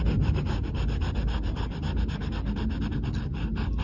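Paper blending stump rubbing charcoal and graphite shading into drawing paper in quick, even back-and-forth strokes, several a second.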